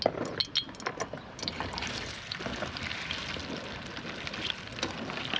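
Hotdogs sizzling in hot oil in a frying pan, with clinks of a metal spatula against the pan. The sizzle sets in about one and a half seconds in and then runs steadily.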